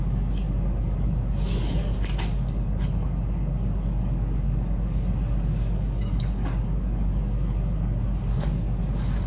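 Close-up mukbang eating sounds: a person eating noodles with chopsticks, with short slurps and wet mouth sounds scattered through, over a steady low hum.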